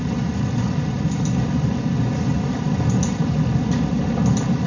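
Steady low background hum with several faint, short clicks, most of them in quick pairs, about a second or so apart.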